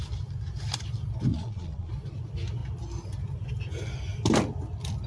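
Low steady rumble with a few faint clicks and a louder bump about four and a half seconds in: handling noise from a phone being carried while it records.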